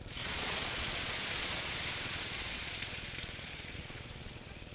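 Water poured into a hot pan of frying rice, hissing and sizzling as it hits the hot pan. The hiss starts abruptly just after the pour begins, peaks over the next second or two, then slowly dies down.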